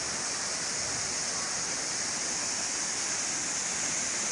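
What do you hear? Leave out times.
Waterfall on a rocky mountain stream, water pouring over boulders in a steady rush with a strong high hiss.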